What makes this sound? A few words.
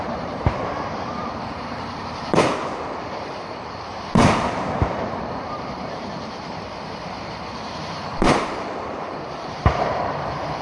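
fireworks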